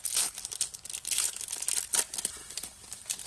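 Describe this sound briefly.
Foil wrapper of a Pokémon trading card booster pack being torn open and crinkled by hand: a run of irregular, sharp crackles.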